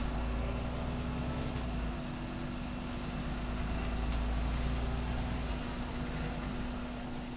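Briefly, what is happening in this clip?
Cabin noise inside an Irisbus Citelis Line city bus under way: diesel engine rumble and road noise with a steady hum and light clicks.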